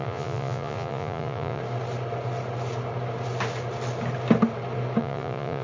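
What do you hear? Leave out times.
A steady low electrical hum, with scattered short knocks and clatters of kitchen cupboards and cookware being handled.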